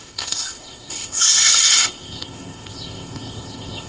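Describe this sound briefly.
A goat bleating.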